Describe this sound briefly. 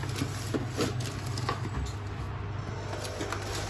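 Thin plastic wrapping being crinkled and crumpled by hand, with scattered sharp clicks and knocks from handling cardboard packaging, over a low steady hum.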